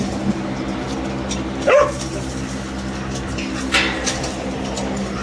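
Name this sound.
dog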